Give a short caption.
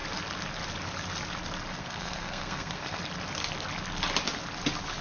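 Thick beef kurma gravy simmering in a pan on a gas stove: a steady hiss with scattered small pops and crackles.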